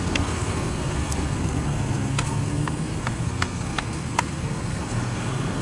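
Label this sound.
spatula on pan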